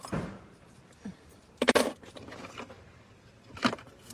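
Handling noise from a phone rubbing and knocking against a car seat: short rustling clatters, the loudest about two seconds in and a smaller one near the end.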